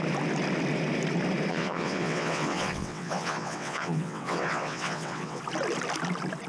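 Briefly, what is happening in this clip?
Kayak paddling: paddle blades dipping into the river, with many small drips and splashes.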